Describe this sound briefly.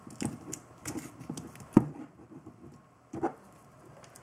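Masking tape being handled and pressed by hand over the fittings of a plastic CPU water block: scattered crinkles, rustles and light taps.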